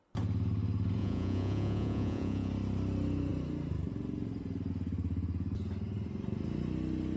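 Three-wheeled motorcycle engine running as the trike rides away, coming in abruptly about half a second in and holding steady with small changes in pitch.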